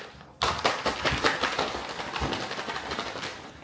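A plastic snack-chip bag crinkling and crackling as it is handled, starting suddenly about half a second in and going on in a dense, irregular crackle.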